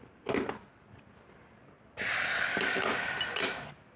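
Hard plastic Lego pieces clicking twice, then about a second and a half of scraping rattle with clicks as a small Lego cart is handled and pushed along a plastic window track.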